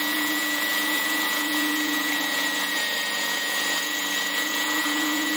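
Power drill running steadily, its bit boring into a hole in a rusted wheel hub flange, with a constant high whine over the motor noise. It cuts off abruptly just before the end.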